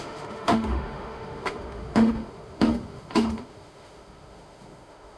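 A series of about seven sharp knocks, irregularly spaced, the three loudest coming between about two and three and a half seconds in, typical of hard kitchen work such as chopping or setting down utensils.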